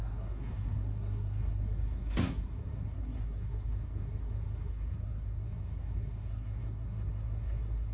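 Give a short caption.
Waterbus engine running with a steady low drone as the boat pulls away from the landing stage and moves out onto the canal.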